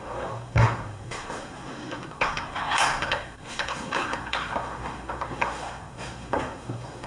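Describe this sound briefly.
Irregular clicks, taps and light metallic clinks of a pressed-steel Nylint Bronco toy being reassembled by gloved hands, as its wheels and axles are fitted.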